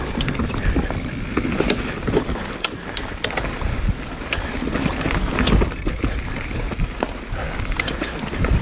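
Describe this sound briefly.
Mountain bike riding fast down a dry, rocky dirt trail: tyres rolling over dirt and rocks, frequent clicks and rattles from the bike over the bumps, with several louder knocks, over a steady rumble of wind on the microphone.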